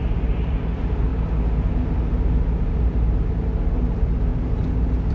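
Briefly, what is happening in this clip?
Steady engine drone and tyre and road rumble inside the cab of a 1-ton truck cruising at expressway speed. A faint short double beep recurs several times.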